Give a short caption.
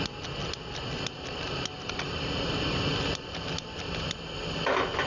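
Knocks and clatter as a Coleman two-burner propane stove is handled and its lid and windscreen flaps are opened on a wooden picnic table.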